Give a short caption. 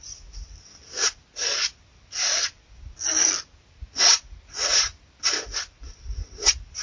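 Oil paint being stroked across a large stretched canvas: a quick run of short scraping strokes.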